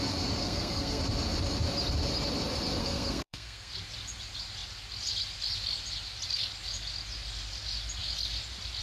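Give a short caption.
Outdoor ambience of insects chirping in a high-pitched chorus that pulses unevenly.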